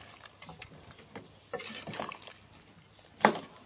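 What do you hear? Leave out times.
Metal ladle stirring a pot of chicken and wax gourd curry: the liquid sloshes in irregular bursts.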